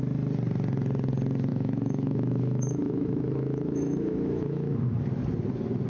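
A vehicle engine running close by, a steady low hum whose pitch shifts about three seconds in and again about five seconds in.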